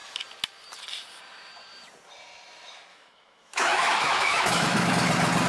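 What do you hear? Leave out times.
A 2014 Triumph Thunderbird LT's 1700 cc parallel-twin engine.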